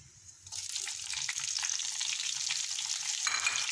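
Halved green chillies dropped into hot oil in a kadhai: a sudden, loud sizzle and crackle of frying sets in about a second in and carries on steadily.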